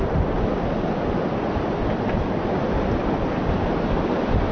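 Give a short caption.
Rushing river water around a raft, with wind buffeting the microphone.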